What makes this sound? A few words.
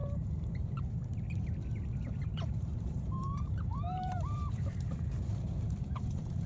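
animal call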